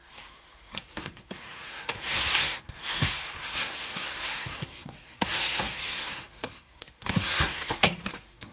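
Handling noise: irregular rustling and rubbing swells with scattered knocks and clicks, as a camera and a cardboard box are moved about.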